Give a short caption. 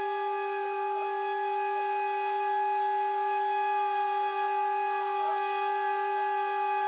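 Steam locomotive whistle blown in one long continuous blast.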